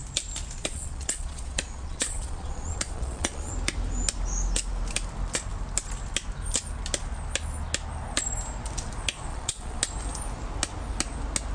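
A quick, uneven series of sharp knocks, about three or four a second, typical of a fixed-blade knife chopping into wood, over a steady low rumble.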